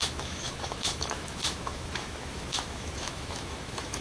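Close-miked mouth sounds of someone chewing a bite of takoyaki with the lips closed: a few sharp, wet clicks at uneven intervals.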